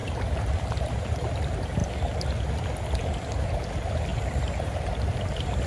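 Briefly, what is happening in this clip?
Steady rushing of running water, with a few faint scattered ticks.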